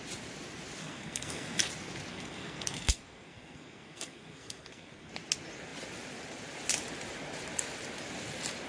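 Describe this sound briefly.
Leaves and stems rustling steadily as a person pulls and works through dense undergrowth by hand, with about ten sharp snaps and clicks of breaking twigs and stems scattered through it.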